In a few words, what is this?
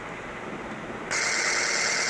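hand blender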